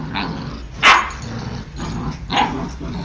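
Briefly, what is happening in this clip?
A Maltese and a Rottweiler puppy playing over a chew toy, with repeated short yips and barks, about a dozen sharp ones spread through.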